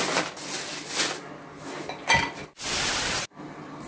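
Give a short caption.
Crinkly rustling of a plastic bag of dried orange peel being handled, in several short bursts.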